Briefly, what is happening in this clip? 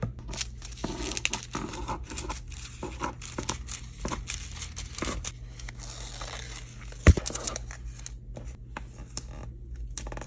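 Thin metallic foil transfer sheets and plastic film being handled.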